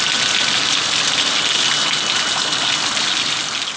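Water from a garden-hose flushing attachment on a boat's sterndrive leg spraying out around the propeller and splattering onto wet tarmac, a steady rain-like hiss. It fades out near the end.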